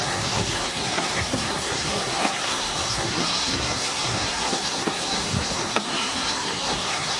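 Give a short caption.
Andrew Barclay industrial steam tank locomotive running, heard from its footplate as a steady rushing clatter of engine and wheels with irregular knocks.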